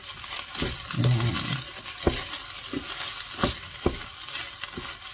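Fried rice sizzling in a non-stick frying pan as a wooden spatula stirs and turns it, with several sharp knocks and scrapes of the spatula on the pan. The rice is cooked, its grains separating as they fry.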